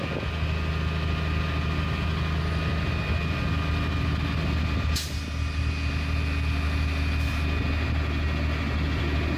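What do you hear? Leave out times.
Automated side-loader garbage truck idling, its diesel engine giving a steady low hum under a high steady whine.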